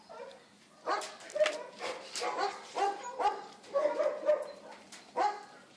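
Dogs barking in a quick run of about ten barks, starting about a second in, with one longer, drawn-out call in the middle.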